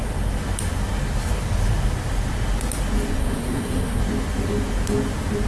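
A few sharp computer-mouse clicks: one about a second in, a quick double click near three seconds, and another about five seconds in, over a steady low hum.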